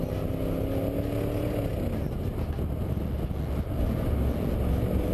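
Mercedes G55 AMG's V8 running through its side-exit exhaust while the car is driven. The engine note climbs a little, drops about one and a half seconds in, then gets louder from about three and a half seconds in and starts to rise again near the end.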